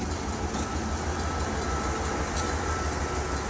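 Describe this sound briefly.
Six-axle diesel locomotives passing slowly at close range: a deep, steady engine drone that grows louder as the lead unit comes by.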